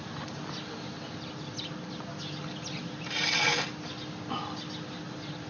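Metal spirit level scraped briefly across a concrete slab once, a little past the middle, as it is moved to check the slab's level. A faint steady hum runs underneath.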